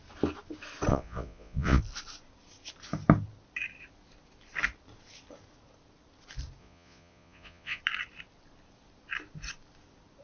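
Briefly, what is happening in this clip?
Dry cotton packing and wick being picked and pulled out of a small brass lighter tank with a metal pick and pliers: crunching and tearing of the fibres with small metal scrapes and clicks, in short separate bursts.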